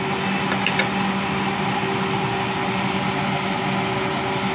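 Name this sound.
spoon stirring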